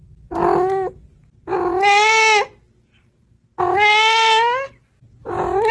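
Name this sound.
cat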